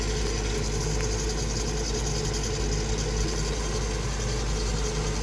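Heavy diesel engine of an XCMG rotary piling rig running steadily while its winch lifts a steel reinforcement cage, a constant low hum with rumble beneath.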